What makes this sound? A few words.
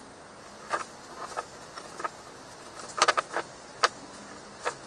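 hand sanding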